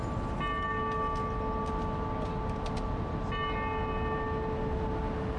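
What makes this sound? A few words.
bell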